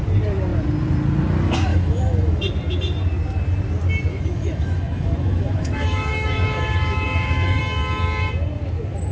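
A vehicle horn sounds one long steady blast of nearly three seconds, starting about five and a half seconds in, over a constant rumble of road traffic and scattered voices.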